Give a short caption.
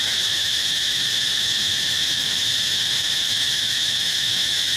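Steady, high-pitched drone of an insect chorus, unbroken throughout.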